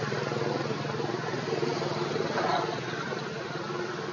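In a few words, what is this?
vehicle engine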